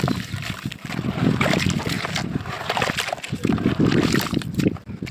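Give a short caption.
Hands crumbling and squeezing lumps of wet grey sandy mud in a bucket of muddy water: irregular sloshing and splashing mixed with gritty crumbling.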